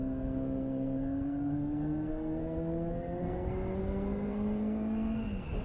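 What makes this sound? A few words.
motorcycle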